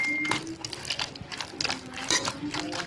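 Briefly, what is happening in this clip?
Spoon stirring wet onion-and-egg batter in a plastic bowl, with repeated clicks and knocks against the bowl.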